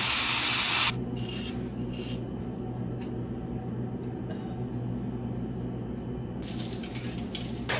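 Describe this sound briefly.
Beef burger patties sizzling as they fry in a stainless steel skillet.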